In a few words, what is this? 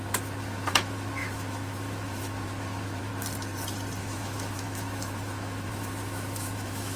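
power tool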